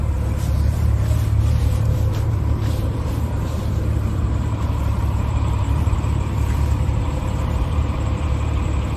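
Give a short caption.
Scania S tractor unit's engine idling steadily, a constant low drone.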